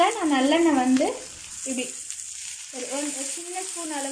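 Ragi adai sizzling steadily on a hot dosa griddle, cooking on its first side. Over it a person's voice comes and goes in short phrases, louder than the sizzle.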